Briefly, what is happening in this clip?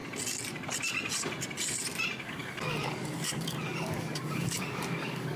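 Steel hand trowel scraping and smoothing wet cement render along a moulding on a concrete wall, in short scraping strokes.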